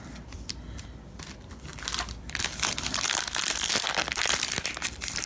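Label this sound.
cellophane wrapper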